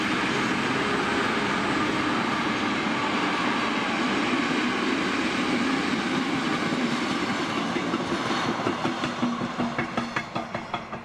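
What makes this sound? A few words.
diesel locomotive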